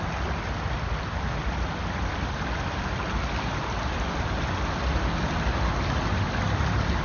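Steady outdoor ambience of a swollen river in flood: an even rushing hiss of moving water over a low, uneven rumble.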